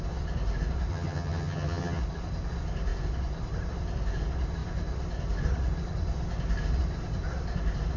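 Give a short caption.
GE ES40DC diesel-electric locomotive's GEVO-12 V12 diesel idling, a steady deep rumble that holds even throughout.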